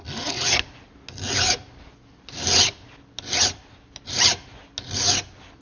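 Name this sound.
metal file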